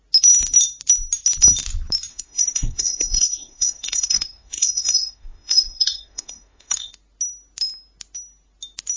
After 12 years it was time to contribute to this wonderful website. Some recordings of my mother's wind chimes.
They are wooden, metal, or glass and i recorded them with a sm7b, focusrite preamp. unedited and unprocessed, though trimmed.
I'll try to record them all.